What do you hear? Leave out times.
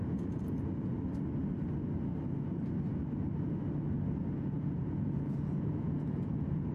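Cabin noise of a Boeing 737-800 taxiing: a steady rumble and rush from its CFM56 engines at taxi power and the cabin air.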